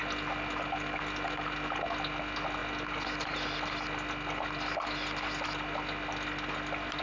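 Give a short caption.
Aquarium water trickling and dripping, with irregular little plinks like bubbles or drops breaking the surface, over a steady low equipment hum.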